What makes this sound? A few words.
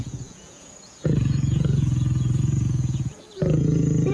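animal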